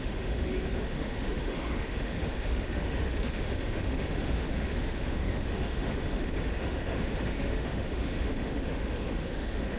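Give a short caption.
CSX freight train's gondolas and covered hopper cars rolling past close by: steady heavy rumble and clatter of steel wheels on the rails, with a faint thin wheel squeal.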